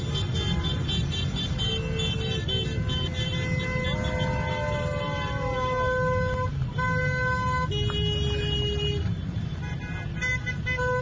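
Car and scooter horns honking in a moving convoy: quick high beeping at first, then long held blasts from about three and a half seconds in, with a lower horn taking over for a second or so near the middle. Underneath is a steady din of engines.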